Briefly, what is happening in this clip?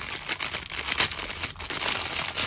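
Plastic packaging bags crinkling and rustling as a plush doll is handled and pulled out of them.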